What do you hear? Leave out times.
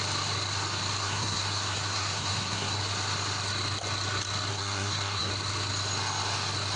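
Belt-driven stone-polishing spindle running steadily with a constant motor hum, a turquoise stone held against its polishing wheel for the finishing polish.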